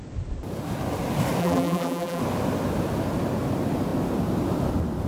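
Black Sea surf breaking and washing up a coal-strewn beach: a steady rush of foaming waves. It grows louder about half a second in and drops suddenly near the end.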